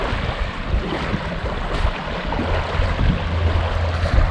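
Small lake waves lapping steadily on a sandy shore, with a low rumble of wind on the microphone.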